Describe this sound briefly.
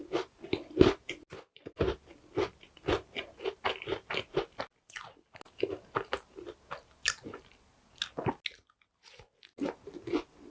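A person biting and chewing a small tart, its pastry crust crunching, in dense runs of short crunches broken by a few brief pauses.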